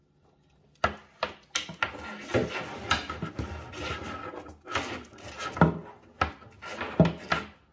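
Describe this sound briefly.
Irregular rubbing, scraping and light knocking as a dishwasher's braided water supply line, drain hose and power cord are handled and pulled through holes in a wooden sink base cabinet.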